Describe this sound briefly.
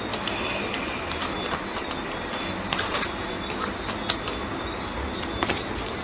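A deck of playing cards being shuffled by hand: faint, irregular soft clicks and taps over a steady hiss with a thin high-pitched whine.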